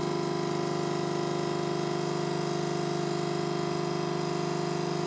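Cremesso Compact One capsule machine's pump running with a steady hum as it brews a 110 ml caffè crema, cutting off suddenly near the end when the machine stops automatically at the set volume.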